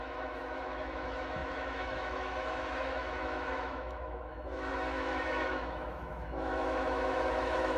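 Locomotive air horn sounding a chord of several held tones, easing twice and swelling louder just before five and about six and a half seconds in, over the low rumble of the passing train.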